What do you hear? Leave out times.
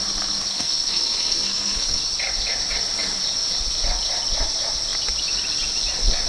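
Steady, unbroken high-pitched trilling of night insects, a cricket chorus.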